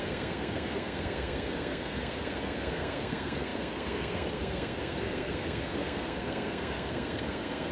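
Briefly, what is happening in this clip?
Steady rushing of a fast mountain stream swollen with rain.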